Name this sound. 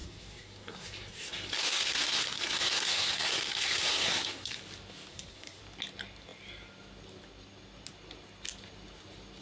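plastic wrapping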